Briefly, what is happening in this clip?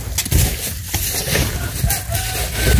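A litter of young puppies whimpering faintly, amid repeated sharp knocks and rustling.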